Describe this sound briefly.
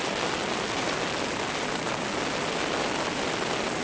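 Helicopter in flight heard from inside the cabin: a steady, even rush of engine and rotor noise.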